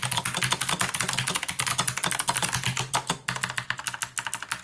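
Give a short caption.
1st Player Steampunk mechanical keyboard with clicky Kailh White switches on a steel plate, typed on quickly: a fast, continuous run of sharp key clicks.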